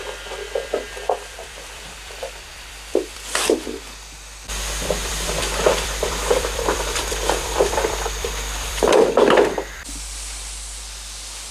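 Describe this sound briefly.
Bamboo poles knocking and clattering as they are handled and dropped onto a pile.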